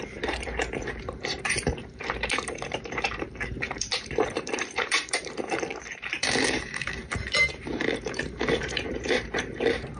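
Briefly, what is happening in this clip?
Close-miked eating sounds: wet chewing and slurping of creamy noodles, with irregular clicks of a fork against a bowl.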